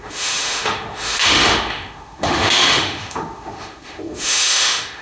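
Sharp, hissing breaths and forced exhales of a lifter bracing and pressing a heavy barbell on the bench, four of them with short gaps between.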